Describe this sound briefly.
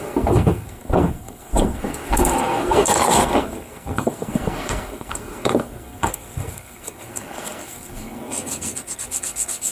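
Plastic model-kit sprue clicking and rattling as it is handled and a part is worked free.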